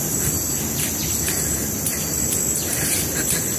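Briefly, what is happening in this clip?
Steady, high-pitched chorus of tropical forest insects, crickets or cicadas, running unbroken throughout, over the low rustle of a handheld phone carried while walking.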